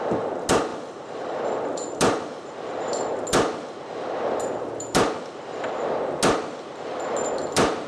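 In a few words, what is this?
pistol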